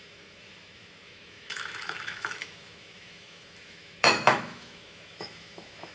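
Coffee poured from a glass carafe into a ceramic mug, a brief rush of liquid about one and a half seconds in. Then two sharp knocks as the glass carafe is set down on the counter, followed by a few light taps.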